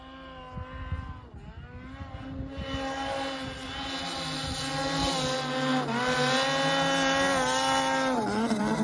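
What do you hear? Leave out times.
Snowmobile engine running hard up a steep snow chute, growing steadily louder as it climbs closer.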